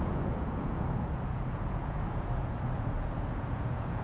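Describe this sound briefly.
Road traffic noise: a steady rush of passing vehicles.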